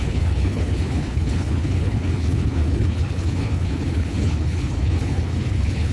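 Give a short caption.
Empty open-top coal wagons of a freight train rolling past on the rails, a steady low rumble of wheels and running gear.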